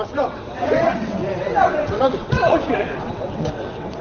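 Voices of several players calling out across the pitch, with a single sharp knock about two and a half seconds in.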